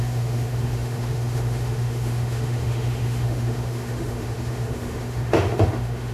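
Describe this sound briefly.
Fried chicken pieces scraped with a metal spatula out of a frying pan and dropped into a pan of thick gravy.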